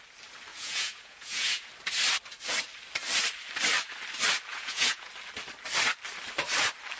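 A small broom sweeping across a plastic tarp floor: about a dozen quick scraping brush strokes, one after another, roughly every half second.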